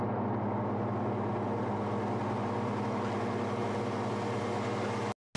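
Engine running at a steady speed, an even low hum that cuts off abruptly shortly before the end, where a different sound begins.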